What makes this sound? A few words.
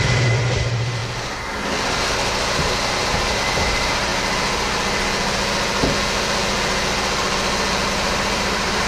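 hand mixer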